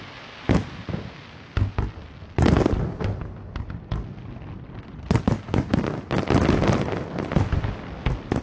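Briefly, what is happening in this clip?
Fireworks display: aerial shells bursting with sharp bangs.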